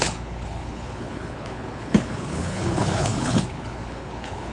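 Utility knife and cardboard shipping box being worked on: a sharp click about two seconds in, then about a second and a half of scraping as the blade is drawn along the packing tape.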